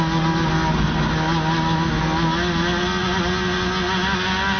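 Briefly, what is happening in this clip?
Procar 2000 touring race car's engine running hard, heard from inside the cockpit.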